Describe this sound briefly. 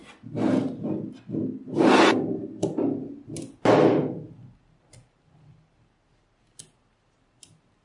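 Small neodymium magnet balls clicking sharply as they snap onto each other, in quick runs of clicks.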